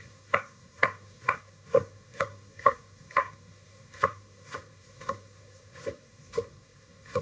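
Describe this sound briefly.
Kitchen knife chopping green peppers on a wooden cutting board.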